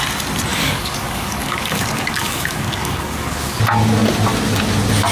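Water dripping and trickling from a wet mesh bag into an aluminium basin, with small clicks and splashes. About three and a half seconds in, a steady low hum starts and the sound grows louder.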